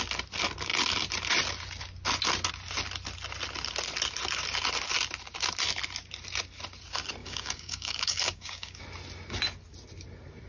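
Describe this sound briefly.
Thin, translucent gelli-printed paper being torn and crinkled by hand in short crackly bursts.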